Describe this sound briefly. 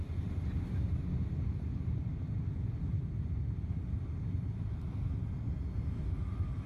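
Cabin noise of a Boeing 787-9 on final approach: a steady rush of airflow and engine.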